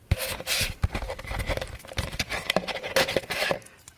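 A plastic paint mixing cup being handled and moved about, with irregular clicks, rubs and scrapes of the plastic against hands and the floor.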